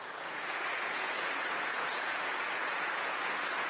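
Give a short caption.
Congregation applauding.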